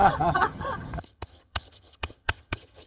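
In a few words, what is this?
scratching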